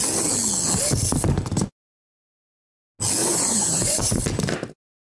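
A micro FPV RC car's tiny electric motor and gears whirring with a hissy whine that dips and rises in pitch as the car drives at a steep foam incline, ending in a few sharp knocks. This happens twice, each run about two seconds long.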